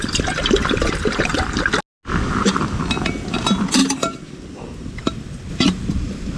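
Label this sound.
pouring water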